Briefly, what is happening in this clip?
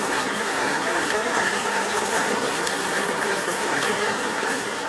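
2TE116 twin-section diesel locomotive's V16 diesel engines running steadily, a constant tone sitting over the engine noise.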